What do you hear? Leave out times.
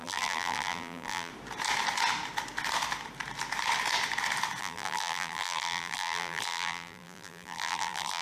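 Qiyi MS 2x2 magnetic speed cube being turned rapidly by hand.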